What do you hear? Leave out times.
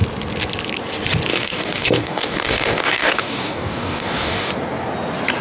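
Clear plastic bag crinkling as it is handled by hand.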